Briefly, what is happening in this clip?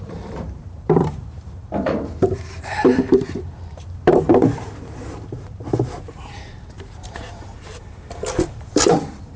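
Wooden apple boxes being set down on concrete and shifted into place under dolly track: a string of separate, irregular wooden knocks and clunks, some in quick pairs.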